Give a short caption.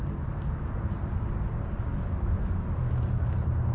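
A car engine running at low road speed.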